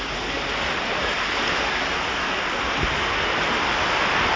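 Steady hiss of sea surf washing onto a sandy beach, slowly growing a little louder and cut off abruptly at the end.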